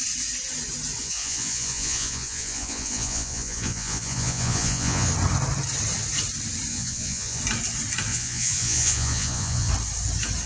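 Cubes of paneer frying in hot oil in a nonstick pan: a steady sizzle, with a few light taps of the utensil turning them.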